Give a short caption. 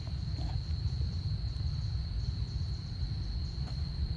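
Insect chorus: one steady high-pitched whine throughout.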